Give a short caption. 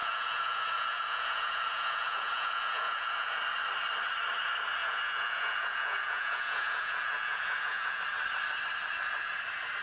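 Steady hissing running sound of a DCC sound-fitted OO gauge model locomotive.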